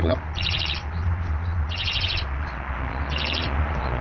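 A short, rapidly pulsed chirp repeated about every second and a half, three times, over a steady low hum, with a brief rustle right at the start.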